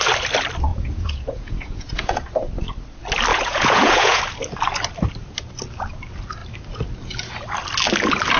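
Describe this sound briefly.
Water splashing in three bursts.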